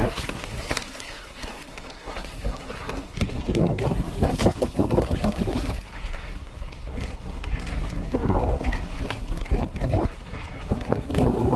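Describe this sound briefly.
Mountain bike ridden fast over a dirt and rock trail: knobby tyres rumbling over the ground, with the bike knocking and rattling over bumps and roots, under wind noise on the camera microphone.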